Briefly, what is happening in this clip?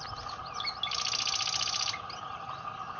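Marsh wren singing.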